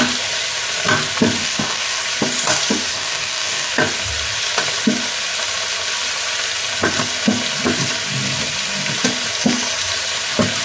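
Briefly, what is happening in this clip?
Diced potatoes frying in oil in an iron kadai with a steady sizzle. Over it come irregular sharp knife taps on a steel plate as red onion is cut beside the stove.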